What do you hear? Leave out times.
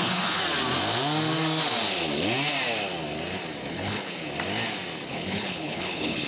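Two-stroke chainsaw cutting up a fallen tree limb.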